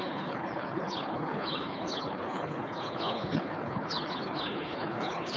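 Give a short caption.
Small birds chirping repeatedly over a steady outdoor background hiss.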